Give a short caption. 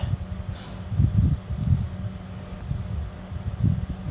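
Wind rumbling on the microphone.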